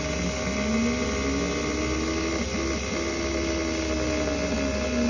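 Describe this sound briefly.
CNC milling machine cutting a connecting rod with an end mill: a steady multi-tone machining whine.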